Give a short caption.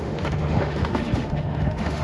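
Wind noise on the microphone over water lapping and splashing around an inflatable kayak on choppy bay water.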